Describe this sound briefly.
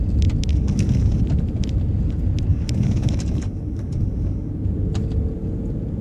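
Car driving, heard from inside the cabin: a steady low rumble of engine and tyres.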